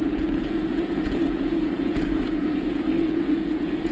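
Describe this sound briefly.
Steady rolling noise of a bicycle being ridden, heard from the bike: a constant hum from the tyres on the path, with a few light clicks along the way.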